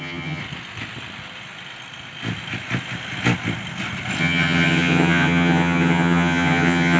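Loaded dump truck's diesel engine labouring as it reverses through loose sand. A few sharp knocks come about two and a half to three and a half seconds in, then the engine revs up hard and gets louder, straining under the load in the soft ground.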